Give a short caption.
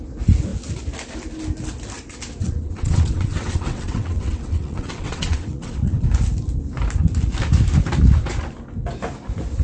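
Plastic-wrapped craft packages and paper gift bags crinkling and rustling as they are handled and packed, with irregular soft bumps throughout.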